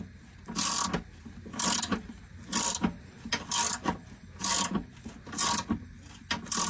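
A hand ratchet being worked in short rasping strokes, eight of them about a second apart.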